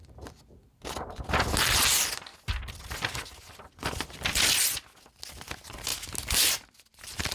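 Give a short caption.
A sheet of paper being torn up, rip after rip, with crinkling between.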